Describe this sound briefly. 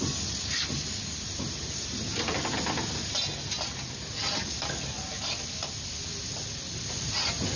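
Lamb chunks sizzling in a karahi, with metal tongs scraping and clicking against the pan as the meat is turned.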